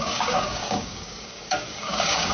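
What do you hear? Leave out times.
Diced meat frying and sizzling in a metal pot with tomato paste and spices, stirred with a metal spoon that scrapes and clicks against the pot.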